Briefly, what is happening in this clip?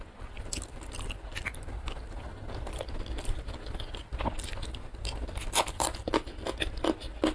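Close-miked eating: chewing and biting Bali-spiced chicken feet and rice.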